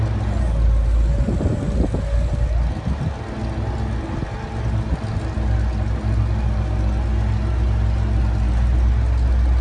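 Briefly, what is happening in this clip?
Engine of a 1981 Chevrolet 6500 feed truck running steadily at idle while the truck's hydraulic unloading auger boom is swung up and back down.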